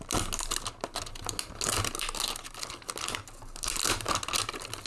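A Panini Prizm football card retail box being torn open by hand: its packaging crinkles and tears in a run of irregular crackling rustles, loudest about two and four seconds in.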